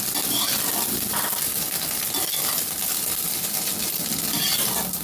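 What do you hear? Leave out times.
Scrambled egg (egg bhurji) sizzling in an aluminium kadhai while a metal spatula scrapes it out into a steel plate in repeated strokes against the pan.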